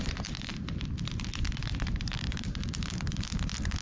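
Campfire of burning sticks crackling, with many sharp, irregular pops over a low steady rumble.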